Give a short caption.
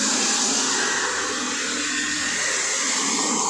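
Street traffic passing close by.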